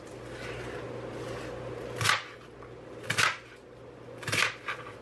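Chef's knife chopping cabbage on a plastic cutting board: three sharp knocks of the blade hitting the board, about a second apart, in the second half.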